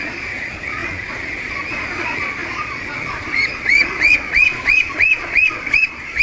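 Young Pekin ducks peeping in a steady din. From about three and a half seconds in, one duck close by peeps loudly and repeatedly, about three calls a second.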